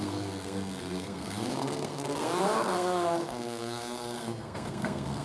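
Engines of modified compact pickup trucks in a demolition derby, revving under load as they push against each other. One engine climbs sharply in pitch about two seconds in and backs off about a second later.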